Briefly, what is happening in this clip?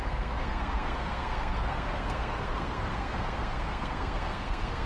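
Steady city street traffic: cars driving along a busy road, a constant low rumble with tyre hiss.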